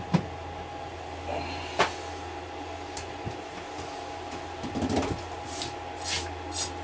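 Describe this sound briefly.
Scattered clicks and knocks of hands working at a wall-mounted solar inverter and its Unistrut rack.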